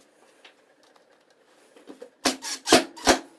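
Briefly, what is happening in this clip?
Hand work on a plywood table saw sled on the saw's cast-iron top: several groups of sharp knocks and clatter as tools and the sled are handled.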